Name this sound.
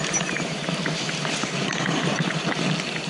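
handling noise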